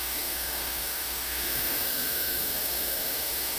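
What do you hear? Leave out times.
Electric dog grooming clippers running steadily: a constant buzzing hum.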